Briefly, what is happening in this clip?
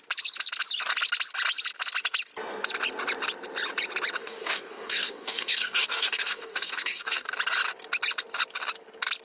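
Straight die grinder with a soft brush disc scrubbing old gasket residue off the deck of a cast-iron A-series engine block. It makes a high-pitched, rasping, squeaky scrub that starts and stops many times.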